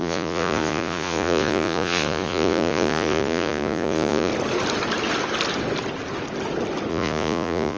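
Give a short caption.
Distant jet engine noise of a British Airways Airbus A320-family twin-jet climbing away after take-off: a steady rushing rumble.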